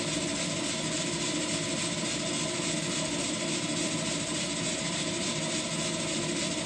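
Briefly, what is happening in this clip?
Stuart Twin launch model steam engine, a small twin-cylinder engine, running steadily and fast on steam, a continuous mechanical running sound.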